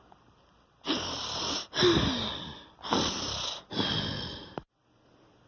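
A person doing mock snoring for a sleeping puppet: four loud, breathy snores in and out, one with a falling pitch, then the sound cuts off suddenly near the end.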